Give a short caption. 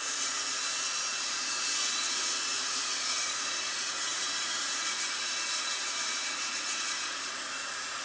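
Table saw running and ripping walnut boards, the blade cutting steadily through the wood over a constant motor hum.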